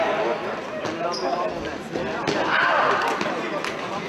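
Futsal ball being kicked and bouncing on a sports-hall floor, a few sharp thuds that ring in the hall, over spectators' voices. A loud shout rises above the crowd about three seconds in.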